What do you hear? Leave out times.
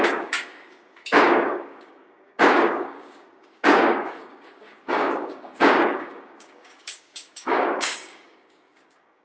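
Gunshots at an indoor range.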